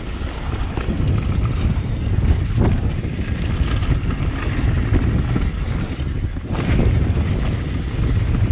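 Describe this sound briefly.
Wind rushing over an action camera and knobby tyres rolling on a dirt trail during a fast downhill mountain bike descent, with the bike knocking and rattling over bumps.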